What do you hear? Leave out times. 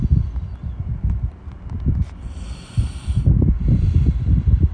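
Handling noise on a phone's microphone: irregular low thumps and rumbles with a few sharper clicks as the phone is held and its screen tapped to type a search.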